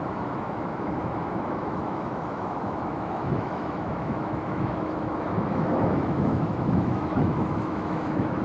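Airbus A319 jet engines on final approach and flare: a steady rushing jet noise with a faint held tone, growing louder in the second half as the airliner comes close over the runway.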